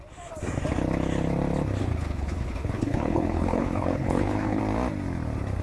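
Dirt bike engine running at a fairly steady speed, its note holding level with a few small steps. It comes up about a second in and eases off shortly after five seconds.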